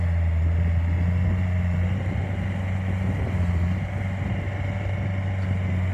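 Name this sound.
skid steer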